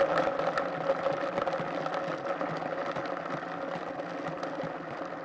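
Vitamix A3500 blender running continuously while chopping carrots: the motor's hum under a loud clatter of carrot pieces bumping around the container. The clatter slowly eases as the carrots are chopped finer.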